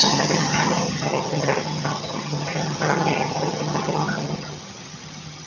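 Hookah water base bubbling continuously through a long first draw on the hose, stopping a little before four and a half seconds in.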